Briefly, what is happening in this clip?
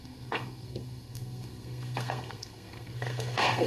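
A hex-bit screwdriver turned by hand to undo the engine-cover screws of a gas string trimmer.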